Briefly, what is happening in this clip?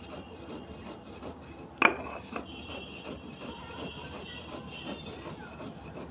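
Stone roller (batta) scraping and grinding back and forth on a stone slab (sil), crushing fennel seeds coarsely, in a continuous run of rough strokes.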